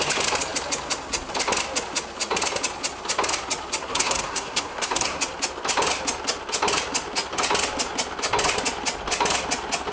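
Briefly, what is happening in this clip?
Freshly rebuilt turbocharged tractor diesel engine, running on a stand, firing up on its first start after the rebuild.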